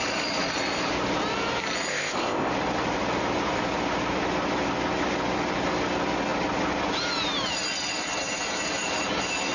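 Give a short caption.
Air (pneumatic) die grinder running at high speed with a grinding stone sharpening the edge of a steel mower blade: a loud, steady high whine mixed with grinding hiss. Its tone changes a few times, with brief falling pitch glides now and then.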